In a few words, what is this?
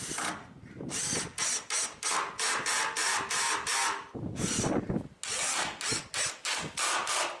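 power drill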